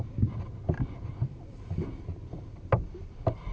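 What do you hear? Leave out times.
Footsteps on a metal canopy walkway and its tower steps: irregular dull thumps and light metallic clicks.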